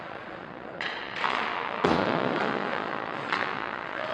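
Ice hockey game in a rink: a steady hiss of play with a few sharp knocks, the loudest about two seconds in.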